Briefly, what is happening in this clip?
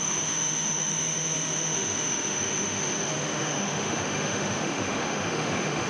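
200 series Shinkansen train pulling out of a station platform, with a steady running noise of its equipment.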